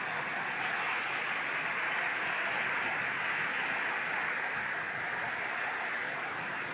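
Small sea waves washing steadily over a shingle beach, a continuous rushing hiss that eases slightly near the end.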